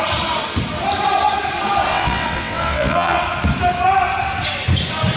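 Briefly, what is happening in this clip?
Basketball bouncing on a hardwood court during play, with repeated short knocks echoing in a large gym, over indistinct shouts and chatter from players and spectators.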